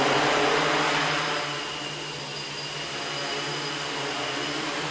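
MikroKopter multirotor's electric motors and propellers spinning up for takeoff, loudest in the first second and a half, then settling into a steady hovering buzz with a high motor whine.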